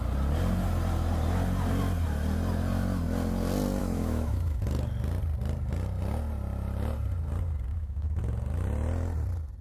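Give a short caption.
Can-Am Outlander XMR 1000R ATV's V-twin engine revving hard as it churns through deep snow with its wheels spinning and throwing snow.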